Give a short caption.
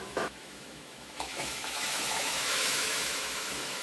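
Food frying in hot oil in a steel kadai on a gas stove.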